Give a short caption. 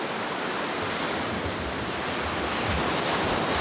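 Ocean surf.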